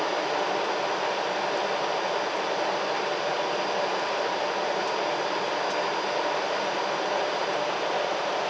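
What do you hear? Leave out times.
CC 203 diesel-electric locomotive standing with its engine and cooling fans running, a steady loud whirring hum.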